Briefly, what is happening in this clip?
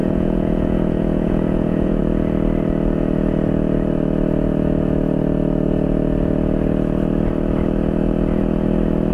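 Motorcycle engine running steadily at cruising speed, its pitch rising and dipping slightly now and then.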